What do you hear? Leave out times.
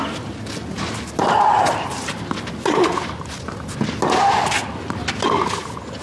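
Tennis rally on a clay court.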